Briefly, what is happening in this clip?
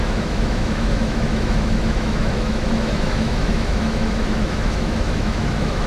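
Steady cabin noise of a Hong Kong–Zhuhai–Macau Bridge shuttle bus at cruising speed: an even engine and road drone with a constant low hum that does not change.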